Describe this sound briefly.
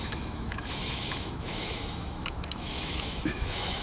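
Handling sounds as a landing net is hooked onto a hand-held scale for weighing: a few small sharp clicks of metal and net frame.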